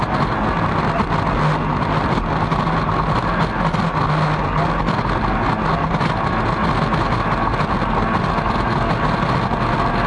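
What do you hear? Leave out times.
Outboard motor of a T850-class racing boat running hard at speed, heard onboard with wind and water spray rushing past.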